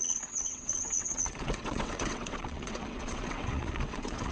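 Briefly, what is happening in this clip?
Mountain bike descending a loose dirt trail at speed: knobby tyres rumbling and crunching over dirt and gravel, the bike rattling over the bumps, and wind buffeting the microphone.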